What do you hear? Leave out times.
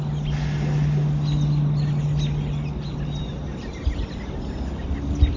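Outdoor field ambience.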